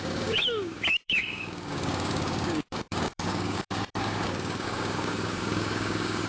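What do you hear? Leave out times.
A 7.5-inch gauge Titan Junior ride-on locomotive running steadily along its track, a continuous mechanical running noise with a low hum.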